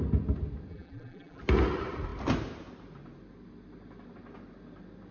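Wooden kitchen cabinet doors knocking shut in a quick run of knocks. About a second and a half later comes a louder clunk with a rattling tail as the dishwasher is opened, its wire racks rattling.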